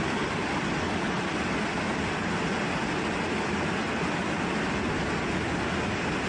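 Fast-flowing floodwater and heavy rain: a steady, even rushing noise.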